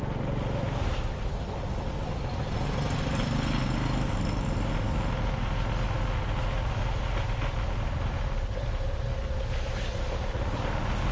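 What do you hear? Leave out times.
Engine of a moving vehicle running steadily, with heavy wind rumble on the microphone as it rides along.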